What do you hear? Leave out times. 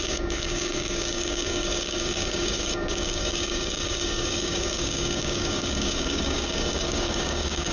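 Stick-welding arc crackling and sizzling steadily as a coated electrode is run along a steel bar, fed by a Lucky Star MIG-285L inverter welder in stick mode.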